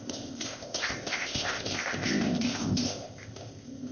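Brief scattered applause from an audience: a few people clapping unevenly. It builds over the first two seconds and dies away after about three.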